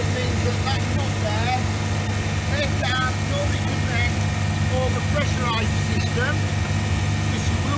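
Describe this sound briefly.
Nova 2 hot-water pressure washer's electric motor and plunger pump running steadily with a loud, even hum.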